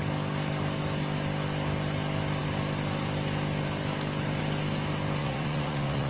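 Steady electrical hum with a stack of many evenly spaced overtones, strongest in a low buzz, unchanging throughout.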